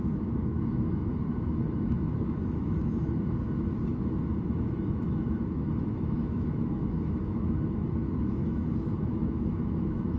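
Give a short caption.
Steady cabin rumble inside a Boeing 737-800 standing at the gate.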